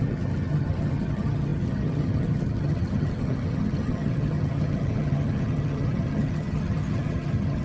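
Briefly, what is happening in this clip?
Scania K230UB single-deck bus cruising at a steady speed, heard from inside the saloon: a constant deep rumble from its five-cylinder diesel engine with road and tyre noise. Faint whines drift slowly in pitch through the drivetrain noise.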